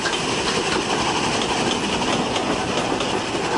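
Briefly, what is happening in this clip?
ČSD class 477.0 steam locomotive 477.043 passing with its train, with steam hissing over the rolling noise.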